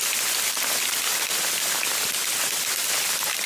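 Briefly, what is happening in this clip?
Wet snowfall pattering on dry reeds, bare branches, the boardwalk and the open water of a wetland: a steady hiss made of many small ticks.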